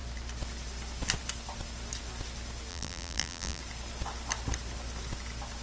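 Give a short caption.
Small plastic clicks and snaps, about a dozen at irregular intervals, from a Transformers Warrior Class Bumblebee action figure's parts being moved and tabbed into place as it is transformed. A steady low hum runs under them.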